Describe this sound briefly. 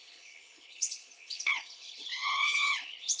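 A monkey calling.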